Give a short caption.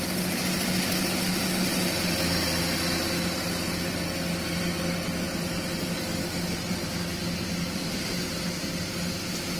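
Diesel engine of farm machinery in a muddy rice field, running at a steady speed with no revving.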